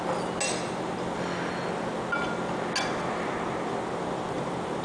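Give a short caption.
Steel wedges clinking and knocking against a centrifugal pump's cast stuffing box as they are worked in to pry it loose from the power end.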